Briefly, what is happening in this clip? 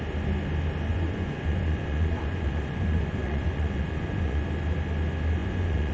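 Generator running at steady speed, its rotor and slip rings spinning under carbon brushes: a constant low hum with a few faint, steady higher tones over it.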